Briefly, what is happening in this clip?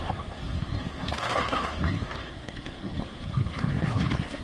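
Water splashing and sloshing as a troop of macaques swims and scuffles in a pool.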